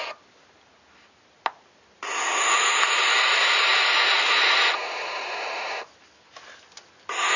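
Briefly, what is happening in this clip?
Barn owl chicks giving loud, harsh hissing calls, several overlapping into a near-continuous hiss: the food-begging calls of nestlings.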